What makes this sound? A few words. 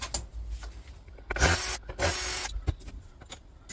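cordless drill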